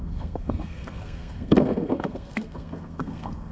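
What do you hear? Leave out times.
Gear being handled on a plastic fishing kayak at anchor: scattered knocks and clicks over a steady low hum.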